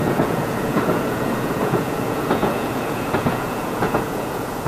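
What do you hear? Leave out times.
A diesel train running past on the line, a steady rumble with irregular clacks of its wheels over the rail joints.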